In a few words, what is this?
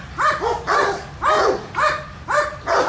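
dog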